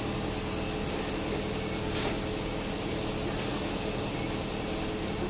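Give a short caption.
Bucket truck's engine running steadily, a constant hum.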